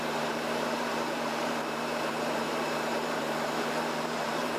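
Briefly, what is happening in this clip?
Helicopter cabin noise: the steady drone of the engine and rotor heard from inside the cabin in flight.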